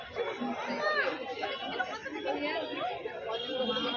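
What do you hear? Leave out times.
Crowd chatter: many people talking at once, their voices overlapping.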